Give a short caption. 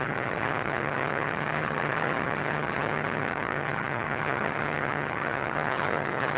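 Steady rush of wind buffeting the microphone, mixed with road noise, while travelling along a road in a moving vehicle.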